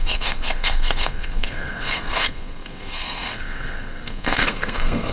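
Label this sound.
file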